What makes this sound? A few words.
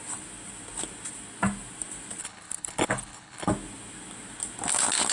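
playing cards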